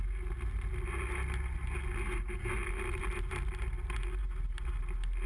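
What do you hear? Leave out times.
Can-Am Renegade ATV's V-twin engine running steadily while riding over a rough trail, with occasional brief knocks and rattles from the machine over bumps.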